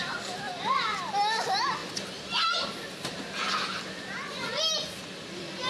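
Young children's high-pitched shouts and squeals at play, with several loud cries in a row.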